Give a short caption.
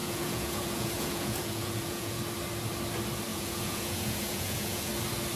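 Hand sanding of body filler on a car panel.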